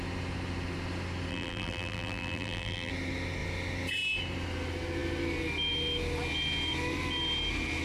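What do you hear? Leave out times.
Heavy diesel engines of a Caterpillar excavator and a loaded dump truck running steadily under load as the excavator's bucket shoves the stuck truck.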